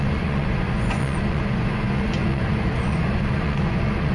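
Steady low machinery hum of a ship's bridge, with a few faint clicks.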